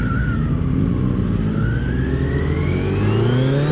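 Kawasaki Z900's inline-four engine pulling hard under acceleration. Its pitch dips slightly in the first second, then climbs steadily for about three seconds.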